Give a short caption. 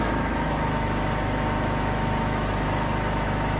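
Butt-fusion machine's electric facer spinning, its blades shaving the ends of the clamped plastic pipe.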